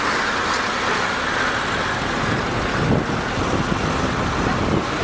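Heavy military trucks running, a steady mix of engine and road noise as the column moves, with a brief jolt a little over two and a half seconds in.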